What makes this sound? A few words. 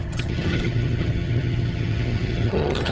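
boat engine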